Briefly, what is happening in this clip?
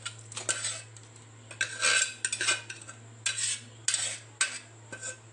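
A spoon scraping and clinking against the inside of an aluminium pot in irregular strokes as a mutton and vegetable mixture is stirred, over a steady low hum.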